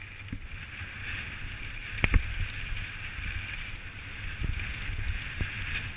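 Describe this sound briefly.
Specialized Stumpjumper mountain bike descending fast on a gravel trail: steady tyre hiss on loose gravel, swelling and fading, with wind rumble on the microphone. Sharp knocks and rattles come as the bike hits rocks and bumps.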